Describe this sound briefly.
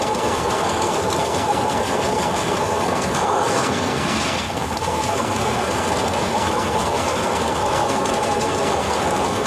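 Crowd noise with drag-race car engines running.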